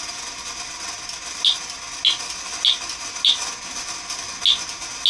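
Fire-alarm horn giving short chirps or pops, one for each pulse of a coded pull station through a relay: four chirps about half a second apart, a short pause, then two more in the same code pattern. The relay switches too slowly for the horn to power up, so it only chirps instead of sounding.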